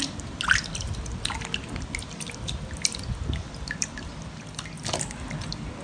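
Raw chicken wings and feet being rubbed and swished by hand in a steel bowl of water: quiet, irregular small splashes and drips.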